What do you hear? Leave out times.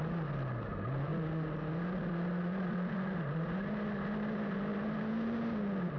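Onboard sound of a Speedstr dirt-track race car's engine at racing speed.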